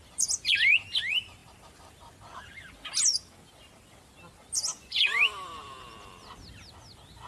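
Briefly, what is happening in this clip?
Birds chirping.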